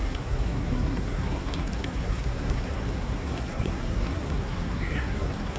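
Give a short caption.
A rocky stream rushing steadily over stones in small rapids, with faint scattered ticks of splashing water.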